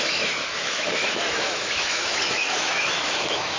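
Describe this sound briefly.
Electric RC buggies racing on a dirt track: motor whine rising and falling as the cars pass, over tire noise on the dirt.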